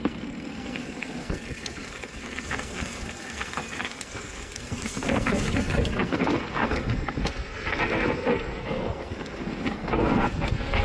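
Full-suspension mountain bike (Giant Trance) riding down a rough downhill trail: tyres on loose ground with the chain and frame rattling and clattering over bumps, mixed with wind on the microphone. It gets louder and rougher about five and a half seconds in.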